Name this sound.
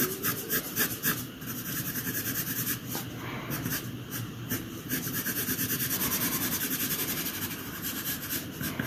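pencil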